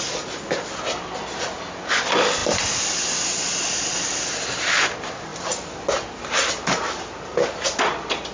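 A wood-framed sliding window sliding along its track for about three seconds, with a knock as it starts and another as it stops. A few light knocks and taps follow.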